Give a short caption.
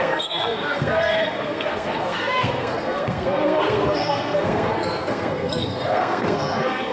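Basketball game in a gym: a ball dribbled on the hardwood court, with players and spectators shouting and calling out throughout.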